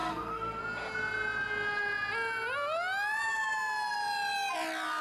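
Fire engine siren wailing, its pitch sliding slowly up and down, with two sweeping tones overlapping in the middle; near the end it changes to steady held tones.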